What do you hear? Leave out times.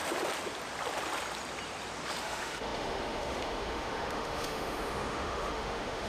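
Shallow river water running and splashing over rocks close up, full of small crackling splashes.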